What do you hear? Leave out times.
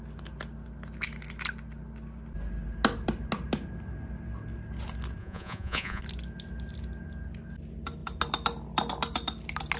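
Fork beating eggs in a glass bowl.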